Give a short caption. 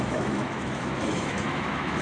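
Road traffic on a city street.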